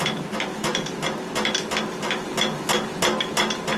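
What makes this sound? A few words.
lead screw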